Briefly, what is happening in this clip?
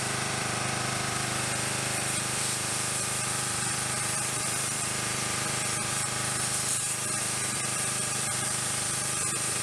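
Pressure washer running steadily, its motor humming under the loud hiss of the spray jet.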